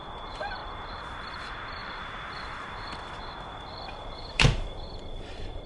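Steady insect chirping in night ambience, a high trill pulsing evenly, broken by two sharp hits, one right at the start and one about four and a half seconds in, the second followed by a louder low rumble.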